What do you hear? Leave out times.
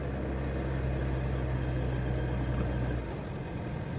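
Kawasaki Z900's inline-four engine heard from the rider's seat, its pitch climbing and dropping in steps as the bike accelerates, eases off and changes gear, over a steady rush of riding noise.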